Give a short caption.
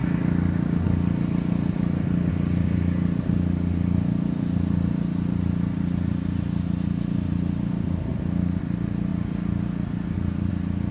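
Steady engine drone from a pickup truck towing a mower through tall grass, growing gradually fainter as the rig moves away.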